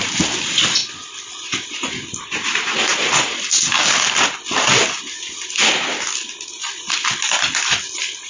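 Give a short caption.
Corrugated cardboard box flaps and packing tape being torn open by hand, with plastic wrap crinkling: irregular ripping and rustling.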